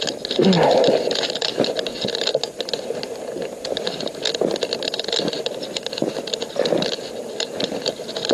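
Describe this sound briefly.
Irregular crunching, snapping and crackling of footsteps through dry twigs and brushwood, mixed with clicks of the phone being handled.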